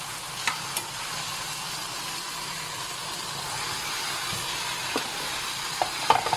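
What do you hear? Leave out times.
Onion-tomato biryani masala sizzling steadily in a nonstick wok as it is stirred with a spoon.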